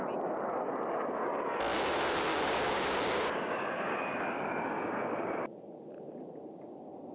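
A-10 Thunderbolt II flying past, its twin General Electric TF34 turbofan engines running. About two seconds in, a much louder burst cuts in and stops abruptly after under two seconds. After it the engine sound falls in pitch, and near the end it drops sharply to a quieter level.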